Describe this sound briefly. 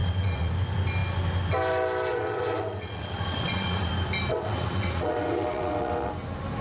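A double-stack intermodal freight train rumbles and clatters past.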